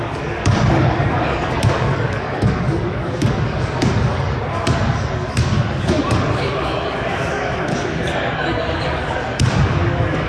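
A basketball bouncing on a hardwood gym floor: sharp thuds at uneven intervals of roughly a second, over the murmur of voices in a large gym.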